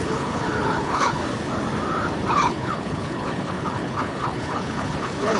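Many caged laying hens calling at once, a dense din with a few sharper calls standing out, the loudest near the middle.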